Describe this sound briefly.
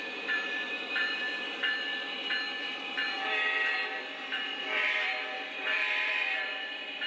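Model diesel locomotive sound system.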